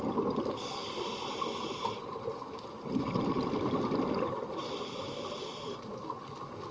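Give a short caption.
Scuba diver breathing through a regulator underwater.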